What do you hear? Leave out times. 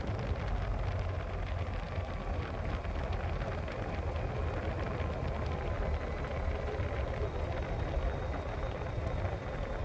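Motorcycle riding at road speed: the engine runs steadily under a continuous rush of wind noise.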